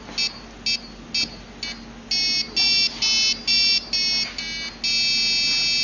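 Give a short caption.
Piezo buzzer driven by an Arduino, beeping out a quick series of high-pitched notes that change in pitch and length, like a simple tune, with short gaps between them.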